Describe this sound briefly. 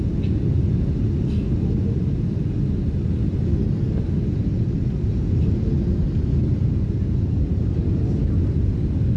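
Jet airliner cabin on approach with flaps extended: a steady low rumble of engines and airflow heard from inside the cabin.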